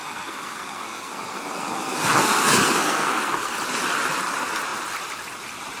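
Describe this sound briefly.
Ocean surf breaking on a beach.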